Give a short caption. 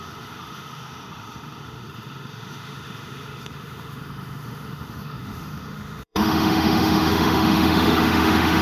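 Rural King RK55 tractor's diesel engine running steadily under load as it pulls a Case 3450 round baler picking up hay.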